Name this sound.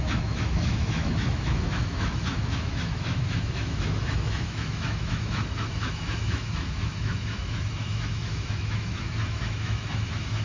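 steam train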